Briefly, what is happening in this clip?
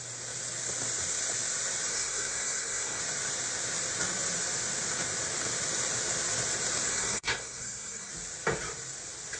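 Food sizzling on a flat-top griddle, with several sharp clicks and scrapes of a metal spatula against the cooking surface as fried rice is turned.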